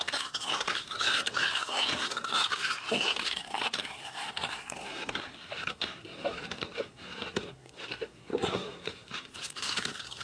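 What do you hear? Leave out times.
Close-miked biting and chewing of powdery refrozen ice.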